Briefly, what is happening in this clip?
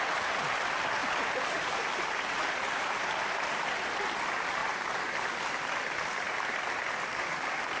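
Theatre audience applauding at the final curtain of a play: dense, steady clapping that holds at an even level throughout.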